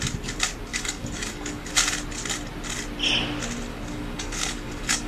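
Rapid, irregular clicking and clacking of 3x3 speed cubes being turned by hand during timed solves.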